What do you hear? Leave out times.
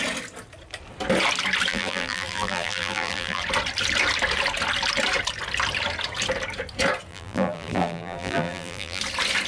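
Running water splashing over lote fish (Bombay duck) as they are rinsed clean by hand. A short gush comes first.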